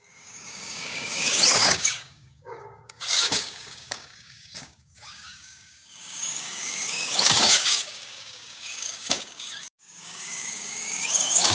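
An RC monster truck's motor and drivetrain whine, rising in pitch and loudness as it speeds up. This happens three times. Sharp knocks and clatter come between the runs as the truck hits the ramp and lands.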